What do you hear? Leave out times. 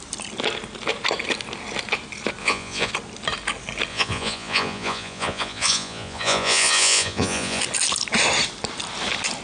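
Close-miked eating: mutton biryani chewed with a run of irregular wet mouth clicks and smacks.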